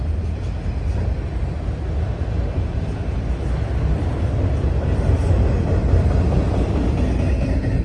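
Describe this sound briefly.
Norfolk Southern freight train's cars rolling past, a steady rumble and clatter of steel wheels on rail.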